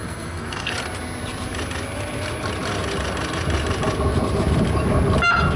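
Taiwan Railways EMU800 electric multiple unit approaching on the line, its running noise growing steadily louder as it nears. There is a brief pitched toot about five and a half seconds in.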